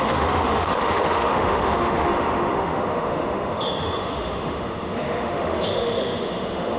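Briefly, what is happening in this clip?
Badminton rackets striking the shuttlecock during a doubles rally.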